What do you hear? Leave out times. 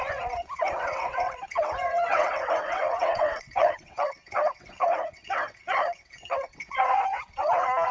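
A pack of scent hounds baying and yelping in many overlapping barks and howls, giving tongue as they hunt a rabbit.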